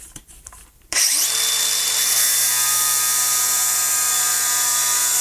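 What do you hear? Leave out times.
Cordless angle grinder with a cutting disc cutting through a steel M12 bolt to take its head off.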